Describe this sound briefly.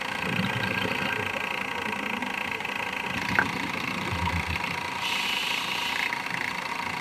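Steady mechanical hum with several fixed whining tones: the camcorder's own motor noise picked up inside its underwater housing.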